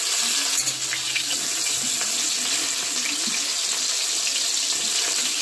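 Small shrimp fritters sizzling in hot oil in a wok, a steady hiss, while a spatula turns them over.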